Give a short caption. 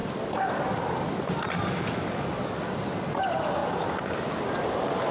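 Tennis rally heard on an indoor arena broadcast.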